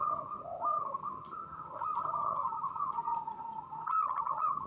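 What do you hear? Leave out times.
Zebra doves (perkutut) cooing over and over, more than one bird calling back and forth, with fast trilling coo phrases overlapping a lower set of calls.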